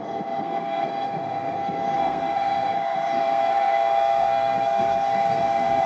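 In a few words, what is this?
train horn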